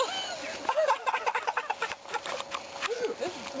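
Laughing voices and short exclamations, mixed with rustling and knocks from the camera being handled.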